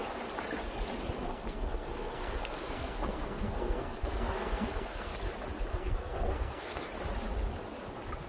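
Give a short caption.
Wind buffeting the microphone over the rush of water around an outrigger boat under way, in uneven gusts.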